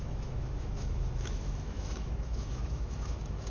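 Light rustling and scattered soft ticks of hands handling crocheted yarn pieces and marker needles, over a low steady hum.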